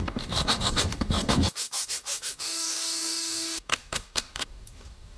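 Rapid back-and-forth rasping strokes of a hand tool working the end of a copper brake line. A steady tone with hiss lasts about a second in the middle, followed by a few sharp clicks.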